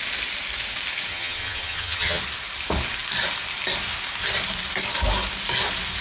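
Sliced onions with green chillies, ginger and garlic sizzling in hot oil in a frying pan as they are sautéed, with a wooden spatula stirring and tossing them in repeated scrapes and light knocks against the pan.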